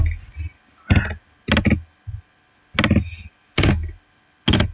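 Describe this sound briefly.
Computer mouse clicking.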